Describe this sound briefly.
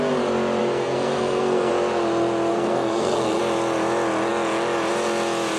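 Small-block V8 of a mini modified pulling tractor running wide open while it drags a weight-transfer sled.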